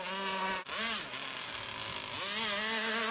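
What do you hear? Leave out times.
Electric RC racing boats running flat out: a high-pitched motor and propeller whine that wavers up and down in pitch as the boats turn, with a sweeping rise and fall each time one passes close.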